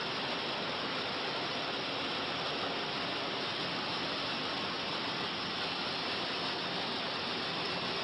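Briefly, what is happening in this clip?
Steady mechanical din of a hall of high-speed automatic flow-wrap packaging machines running together, with no single beat standing out.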